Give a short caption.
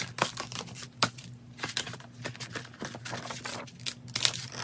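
Paper and card rustling and crinkling, with irregular light taps and clicks, as an album's booklet, poster and photo cards are handled and searched through.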